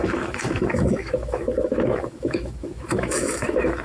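Close mouth sounds of eating and drinking: wet chewing and lip smacks, then sipping a drink through a plastic straw from a large paper cup, with a short hissy slurp about three seconds in.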